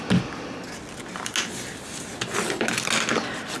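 Paper and cardstock being handled and flipped over on a tabletop: light rustling with a few sharp clicks spread through it.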